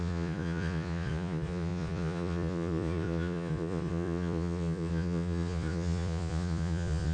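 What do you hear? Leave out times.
Miniature passenger train heard from on board: a loud, steady rumble of the wheels on the track and the locomotive running.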